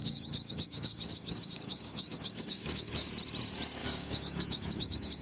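Rapid, even run of high-pitched chirps, about nine a second, typical of nestling songbirds begging in the nest, over a low rumble of road traffic.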